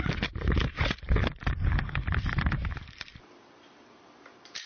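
A body-mounted camera crashing and tumbling through snow: a dense run of knocks, thumps and scrapes with wind buffeting for about four seconds, then it stops. About a second before the end, electric hair clippers start a steady buzz.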